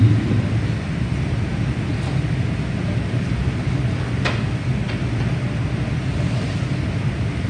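Steady low rumble of room noise, with a brief low thump at the very start and a single sharp click about four seconds in.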